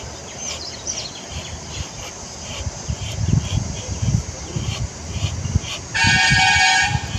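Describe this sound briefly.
Crickets or other insects chirping in a steady, rapid pulse, with a few bird chirps.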